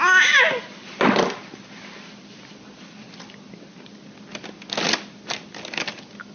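A baby's brief squealing babble, then a single sharp knock about half a second in. From about the middle on, a few short crackles of a plastic snack bag as the baby grabs at it.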